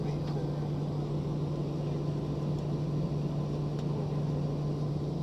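Steady drone of a twin-jet airliner's engines heard inside the passenger cabin while the plane rolls on the ground, with a constant low hum under it.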